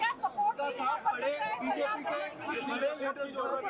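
Several voices talking over one another, reporters' questions overlapping.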